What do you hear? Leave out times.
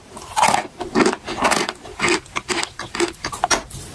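Close-miked crunching of chalk bitten and chewed, dry chalk and chalk coated in wet paste.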